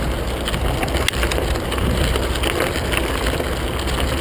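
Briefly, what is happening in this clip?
Merida Matts TFS 800-D mountain bike rolling over a rough gravel and dirt track.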